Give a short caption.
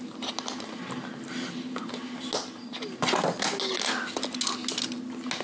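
Mega Bloks plastic pieces clicking and rattling as a display stand is fitted together by hand.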